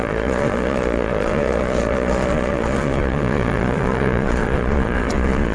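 Steady background hum and low rumble, with a faint steady tone through the first half.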